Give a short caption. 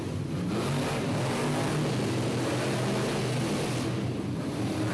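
Monster truck engines, supercharged V8s, revving hard and loud, the pitch rising and falling as the trucks accelerate and ease off across the arena floor.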